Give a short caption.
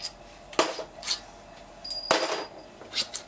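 Steel engine parts and tools being handled on the workbench.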